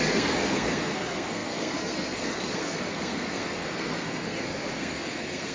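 Steady rush of a fast mountain river, the Alaknanda, flowing beneath the footbridge.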